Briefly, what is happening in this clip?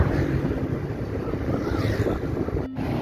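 Wind rushing over the microphone, with engine and road noise, during a motorcycle ride.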